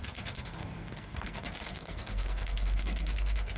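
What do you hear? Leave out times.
Pencil rubbed rapidly back and forth over parchment paper laid on lino, a fast, dense scratching that transfers the traced graphite lines onto the lino.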